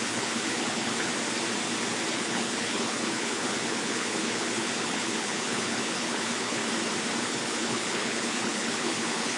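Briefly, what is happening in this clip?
Water splashing steadily from a PVC inlet pipe into a round sea-turtle tank, an even rushing that does not change, with a faint steady hum underneath.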